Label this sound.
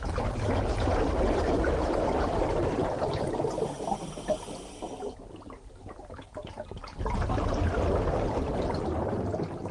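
diver bubbles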